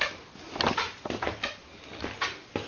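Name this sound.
footsteps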